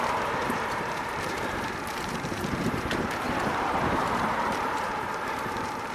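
Wind rushing over the microphone and road noise from a moving bicycle in street traffic, a steady rush with a light click about two and a half seconds in.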